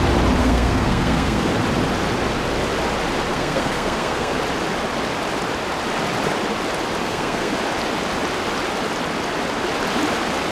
Sound effects > Natural elements and explosions
250710 20h21 Esperaza Bridge D46 Upstream MKE600
Subject : Recording the river from the D46 bridge. Looking upstream. Sennheiser MKE600 with stock windcover P48, no filter. Weather : Processing : Trimmed in Audacity.
11260, 2025, Aude, FR-AV2, Hypercardioid, July, MKE600, river, Shotgun-mic, Shotgun-microphone, Upstream, water